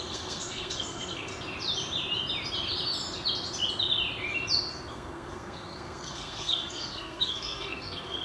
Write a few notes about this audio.
Necessidades Garden, kids, church bells, background traffic (Tagus river bridge)